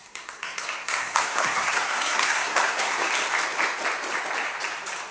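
Audience applauding: a few scattered claps that quickly swell into full applause, hold steady, then die away near the end.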